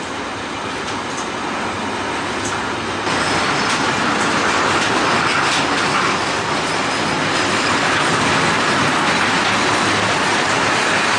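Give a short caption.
Freight train of cereal hopper wagons rolling past close by.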